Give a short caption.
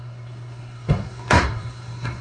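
Knocks and clunks from handling a large aquarium's propped-up hood.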